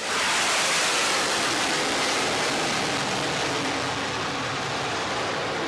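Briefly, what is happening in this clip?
Steady hiss with a faint high whine.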